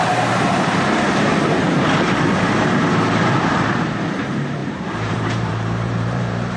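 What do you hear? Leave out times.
Diesel railbus idling.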